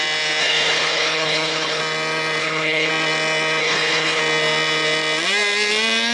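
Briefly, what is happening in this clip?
Methanol glow engine driving the ducted fan of an L-39 Albatros RC model jet, running steadily.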